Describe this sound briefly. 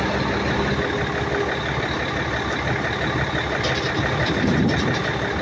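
Heavy diesel truck engine running steadily, powering the truck-mounted hydraulic crane through a lift.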